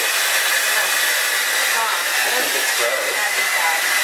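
Hair dryer running steadily, a constant whirring rush with a steady high whine.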